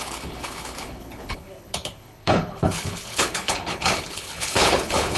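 Plastic bag of baby Dutch yellow potatoes rustling, then the potatoes dropping into a plastic bowl: a few sharp knocks from about halfway, then a short clattering pour near the end.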